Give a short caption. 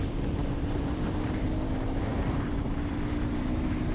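Aprilia RX enduro motorbike riding along at road speed.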